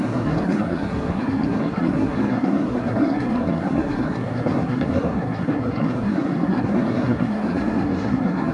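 Steady low rumble and rattle of a passenger train coach running at speed on the rails, heard from inside the carriage.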